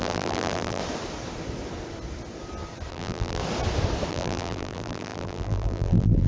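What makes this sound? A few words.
ocean waves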